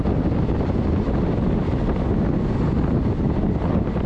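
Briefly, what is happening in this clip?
Wind buffeting the microphone on a moving train, with the train's running rumble underneath. It is a loud, steady rush that is heaviest in the low end.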